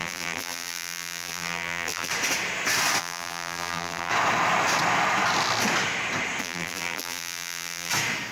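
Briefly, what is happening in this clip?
Automatic atta (wheat flour) bag-packing machine running.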